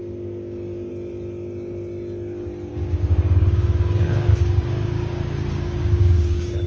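A steady hum made of several tones throughout. About two and a half seconds in, loud irregular low rumbling starts: handling noise on the phone's microphone as it is swung around.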